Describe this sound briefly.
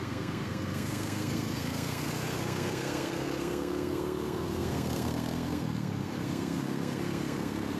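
Motorcycle engine running on the move, its pitch rising and falling with speed, with other road vehicles passing close by.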